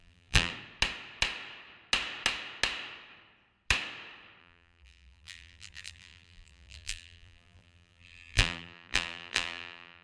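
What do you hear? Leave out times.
A handgun firing a string of about a dozen shots at an uneven pace, some single and some in quick runs. Each shot rings with a long echo off the indoor range.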